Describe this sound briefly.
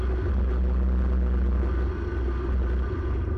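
Predator 212 single-cylinder four-stroke engine in a VW Baja Bug running steadily under load while the car drives off-road.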